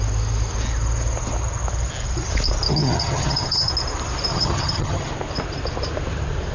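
Insects droning steadily in high pitch, with a second, pulsing insect call joining for about two seconds around two and a half seconds in. A single sharp click comes about four and a half seconds in.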